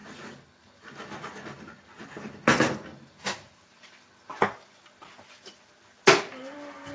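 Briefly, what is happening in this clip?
Wooden spoon stirring and scraping through squid adobo in a skillet, with scattered knocks of the spoon against the pan.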